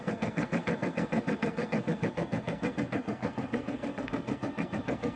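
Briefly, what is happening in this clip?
Brother SE600 embroidery machine stitching a design through felt and stabilizer in the hoop.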